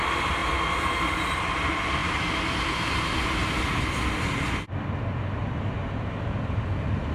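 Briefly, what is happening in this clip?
Approaching train locomotives rumbling steadily.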